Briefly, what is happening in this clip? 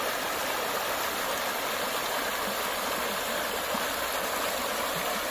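Steady rush of the Bzyb river's water flowing along its channel.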